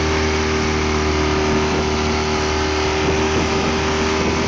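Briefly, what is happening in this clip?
A small fishing boat's motor running steadily at an even trolling speed, its pitch unchanging, over a constant rush of water along the hull.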